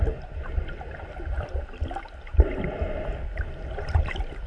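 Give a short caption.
Water gurgling and sloshing around a camera held underwater.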